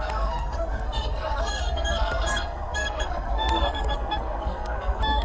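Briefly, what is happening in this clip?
Large flock of wild waterbirds calling over one another in a dense, continuous chorus of short calls, with a steady low rumble underneath.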